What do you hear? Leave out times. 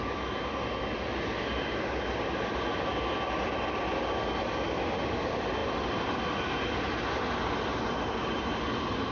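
Jet airliner engines running.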